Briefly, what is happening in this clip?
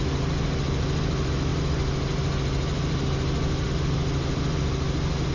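Helicopter in flight: steady engine and rotor noise, a constant loud drone with a low hum that does not change.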